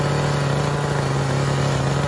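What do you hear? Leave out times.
Chainsaw carving wood. The engine runs at a steady high speed for most of it.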